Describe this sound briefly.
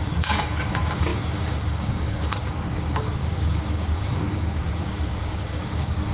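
Insects chirring steadily at a high pitch over a low steady hum, while folded paper is handled with a few sharp clicks.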